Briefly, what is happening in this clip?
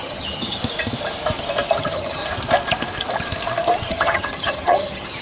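Woodland birdsong.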